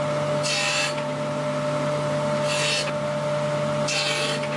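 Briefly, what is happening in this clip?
Surface grinder grinding a flat steel knife blank: a steady motor and spindle hum.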